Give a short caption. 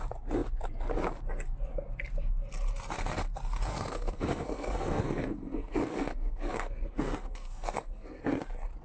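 Shaved ice being bitten and chewed close to the microphone: a dense, irregular run of loud crunches with no pauses.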